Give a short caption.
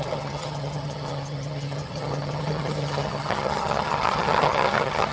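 Pickup truck engine running with a steady low drone as the truck is driven across a gravel lot.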